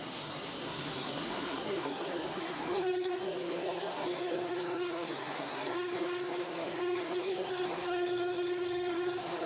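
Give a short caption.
Disc-type ATC CNC router machining center running.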